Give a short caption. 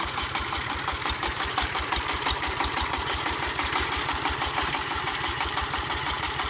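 Single-cylinder diesel engine of a two-axle công nông farm vehicle running steadily with an even chugging beat as the vehicle crawls through deep mud.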